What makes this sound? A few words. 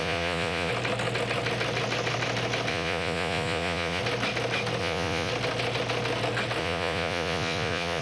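hum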